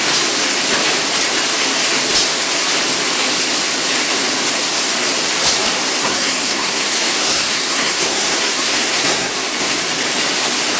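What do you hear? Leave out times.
Three-phase 20 HP UPVC column pipe grinder running under load, a loud, steady grinding noise as it chops pipe pieces into granules, with a few sharp cracks as pieces are struck by the blades.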